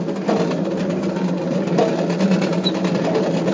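1955 Doepke Yardbird ride-on train running along its track: a steady drive hum with a light, fast clatter of clicks.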